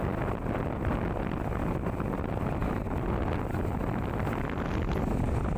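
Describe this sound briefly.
Steady running of a small motorboat under way, with wind rushing over the microphone.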